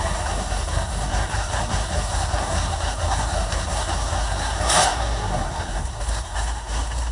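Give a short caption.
Small-block Chevy 350 V8 of a 1990 Camaro idling steadily, heard at the tailpipes of its true dual exhaust with freshly fitted Thrush Turbo mufflers.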